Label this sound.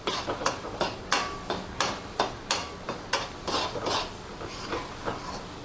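spatula in pan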